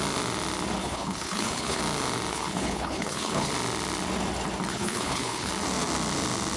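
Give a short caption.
Big-twin sprint bike engine (George Brown's Vincent-based Nero), normally aspirated and running on about 20% nitromethane, running on the starting rollers.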